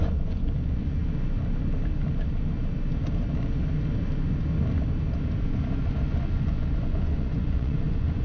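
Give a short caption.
Steady low rumble of a road vehicle on the move, engine and road noise heard from the vehicle itself.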